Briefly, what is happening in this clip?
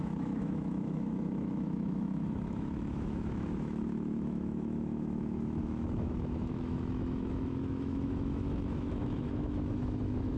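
Onboard sound of a Briggs & Stratton LO206 kart's single-cylinder four-stroke engine racing at speed, its pitch climbing and dropping several times as it revs up and slows.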